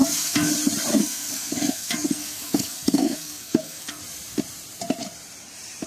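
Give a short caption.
Onions, tomatoes and green chillies sizzling in oil in a large metal pot as ginger-garlic paste is stirred in with a perforated metal ladle that scrapes and knocks against the pot.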